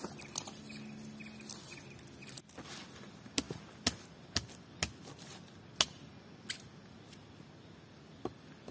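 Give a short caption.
Chopping wood for a campfire.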